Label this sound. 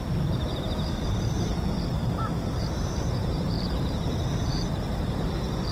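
crow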